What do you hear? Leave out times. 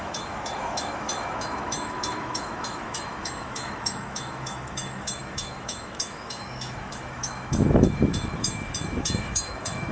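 Railroad crossing warning bell ringing in rapid, even strokes while the gates are down and the lights flash. Deep rumbles swell and fade several times over it.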